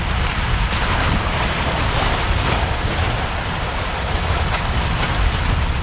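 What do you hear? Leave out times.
Wind buffeting the microphone in a steady low rumble, over seawater washing against the rock breakwater.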